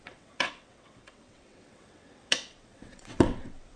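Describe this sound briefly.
Small plastic LEGO pieces being placed with steel tweezers and pressed onto a brick-built toy car: irregular light clicks and taps.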